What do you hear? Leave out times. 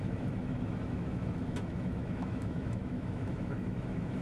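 Cabin noise of a slowly moving vehicle: a steady low engine hum with road noise, heard from inside.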